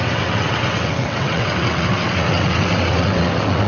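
Golf cart driving along a paved road: a steady low hum from its motor under even road and tyre noise.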